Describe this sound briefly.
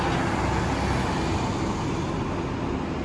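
Road traffic.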